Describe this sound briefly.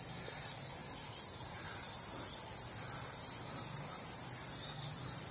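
Colony of cave-roosting bats giving a dense, continuous high-pitched twittering chatter of rapid squeaks.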